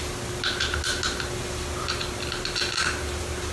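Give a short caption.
Light clicks and clinks of small metal pins and the steel plane-body parts handled and fitted together by hand, in several short clusters.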